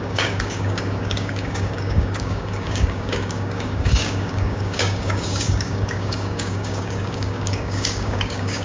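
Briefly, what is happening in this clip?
Young macaques biting and chewing apple slices: scattered small crunches and clicks at an uneven pace, over a steady low hum.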